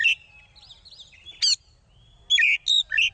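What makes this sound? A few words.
magpie-robin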